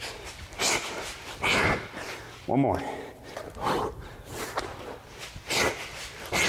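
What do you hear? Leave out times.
A man breathing hard under exertion.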